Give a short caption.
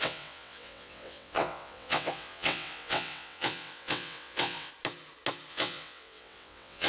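Hammer driving a wooden peg into the joint between a timber post and crossbeam.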